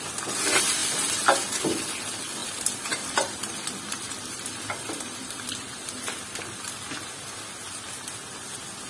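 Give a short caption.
Eggs, sausage slices and green pepper sizzling in a frying pan while a metal spoon stirs and scrapes through them, with many light clicks of spoon against pan.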